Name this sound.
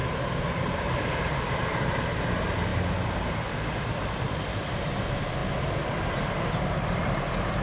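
thunderstorm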